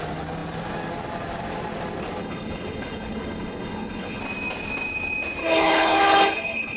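Freight train of covered hopper cars rolling past close by with a steady rumble, and a thin, high, steady wheel squeal setting in partway through. About five and a half seconds in, a train horn gives one short, loud blast lasting under a second.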